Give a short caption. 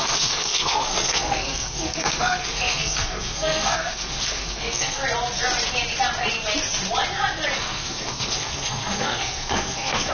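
A litter of newborn American Pit Bull Terrier puppies nursing: wet suckling and smacking, with many short, high squeaks and grunts throughout, and crackling of the newspaper beneath them.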